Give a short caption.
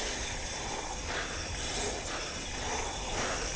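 Mountain bike descending a dirt downhill trail at speed: a steady rush of wind on the microphone over the rumble and rattle of the knobby tyres and bike on the dirt.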